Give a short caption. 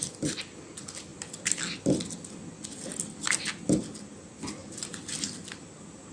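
Dry papery skin of a garlic bulb crackling and tearing as fingers peel it: a quick run of small crackles, with three soft thumps among them.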